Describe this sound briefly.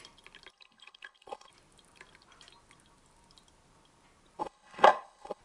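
Tea poured from a glass teapot into a porcelain cup.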